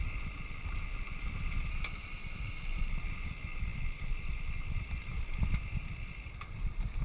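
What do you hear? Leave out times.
Mountain bike rolling over a dirt road: the steady rumble of tyres and wind on the microphone.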